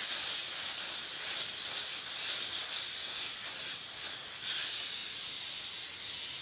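Compressed air hissing steadily out of the opened drain screw under an OMA air compressor's tank, draining the condensate water from the tank. The hiss slowly weakens toward the end as the tank's remaining pressure bleeds off.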